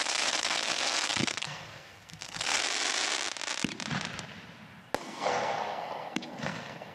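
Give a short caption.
'Trucking Home' consumer firework cake firing shot after shot: each shot a sharp thump of the launch and burst.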